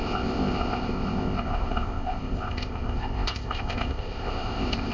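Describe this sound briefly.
In-cabin sound of a Seat Leon Supercopa MK1 race car's turbocharged four-cylinder engine driven hard. Its pitch climbs and drops again and again with gear changes and braking, over loud road and cabin noise with scattered sharp clicks and rattles.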